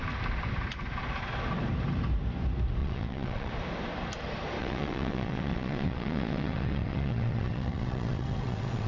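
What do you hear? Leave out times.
Outboard motor of a small fishing boat running steadily, a loud low rumble with rushing wind and water noise over the microphone.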